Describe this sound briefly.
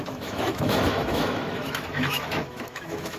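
Junk being handled: a large white tub shifted and lifted out of a pile of loose debris.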